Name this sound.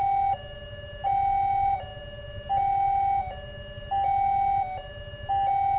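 level crossing siren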